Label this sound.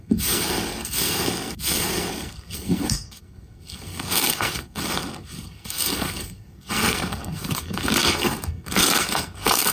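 slime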